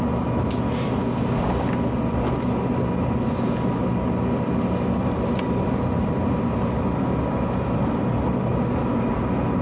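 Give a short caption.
485 series electric train heard from inside the passenger car, running slowly along a platform.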